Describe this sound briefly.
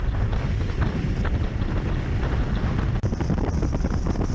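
Wind buffeting the microphone over the steady drone of an AJP PR7 single-cylinder motorcycle cruising along a road, with tyre and road noise.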